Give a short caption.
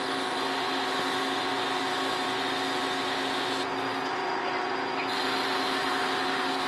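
Metal lathe running and taking a 50-thousandths-deep turning cut on a 1144 steel bar: a steady whine of several tones from the lathe's drive, with the hiss of the cut over it. The 1144 steel breaks into small chips, much like cast iron.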